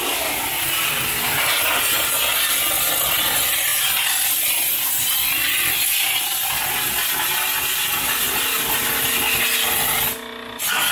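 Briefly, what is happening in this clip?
Handheld steam cleaner hissing steadily as its nozzle is worked over a stainless-steel sink and the counter beside it, steaming the surfaces to kasher them.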